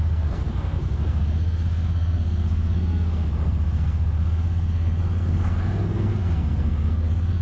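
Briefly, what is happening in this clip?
Honda Talon X side-by-side's parallel-twin engine running at low, steady revs as the machine is driven slowly over a rough dirt trail, the engine note dipping and rising now and then.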